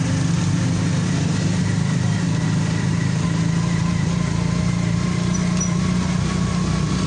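Small motorcycle engine running at a steady cruising speed while riding along a street, a continuous low drone that holds its pitch throughout.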